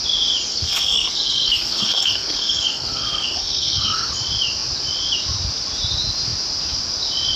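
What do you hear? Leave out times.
Forest ambience: a steady high-pitched insect drone.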